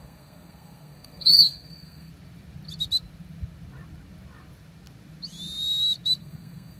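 Gundog whistle blown to direct a working dog: one short loud blast about one and a half seconds in, two quick pips a second later, and a longer blast near the end, each a high steady note.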